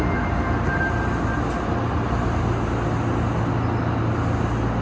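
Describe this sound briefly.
Steady low hum and background noise inside the driver's cab of an Odakyu 8000 series electric train standing at a platform, while the train alongside pulls out.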